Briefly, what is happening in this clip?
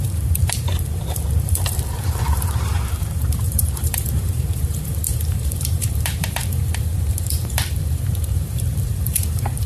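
Irregular small clicks and taps of paper and craft materials being handled, over a steady low hum.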